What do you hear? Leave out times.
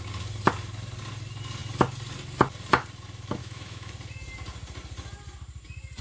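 Cleaver chopping shallots on a wooden chopping board.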